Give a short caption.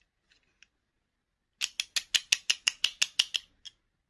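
Small plastic doll figures and their clip-on plastic dresses clattering and clicking against each other and the bowl as they are handled. The sound comes in several bursts of rapid clicking, with quiet stretches between them.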